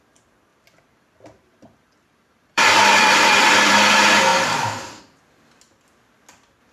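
Countertop blender motor switched on in one short burst of about two and a half seconds, blending a thick coconut cake batter, then spinning down. A few faint knocks from handling the jug come before and after.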